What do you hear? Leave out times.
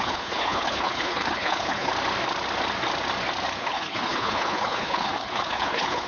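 Cummins ISX EGR inline-six heavy-truck diesel engine running steadily on a stand, at an even pitch with no revving.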